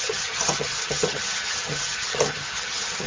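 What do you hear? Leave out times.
Handheld whiteboard eraser rubbing across a whiteboard in a run of quick, irregular wiping strokes, clearing off marker writing.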